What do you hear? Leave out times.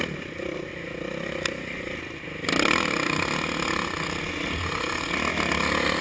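Motocross bike engine heard from the rider's helmet camera, revving up and down as the throttle opens and shuts through corners and over jumps.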